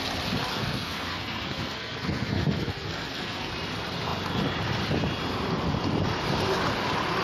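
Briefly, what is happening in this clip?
Heavy rain falling steadily, with street traffic mixed in.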